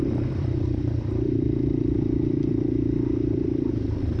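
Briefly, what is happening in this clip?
Yamaha Raptor 700's single-cylinder four-stroke engine running under way, its pitch dipping and rising a few times with the throttle.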